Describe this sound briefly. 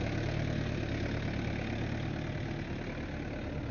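Swaraj 843 XM tractor's three-cylinder diesel engine running steadily under load while pulling a tined cultivator through soil.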